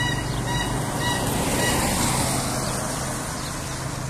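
Road traffic on wet asphalt: a low engine hum and tyre hiss that swells about two seconds in and then fades. A quick run of short repeated chirps stops after about a second and a half.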